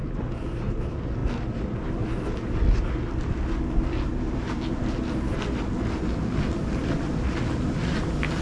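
Wind rumbling steadily on the microphone, with many faint, irregular ticks over it.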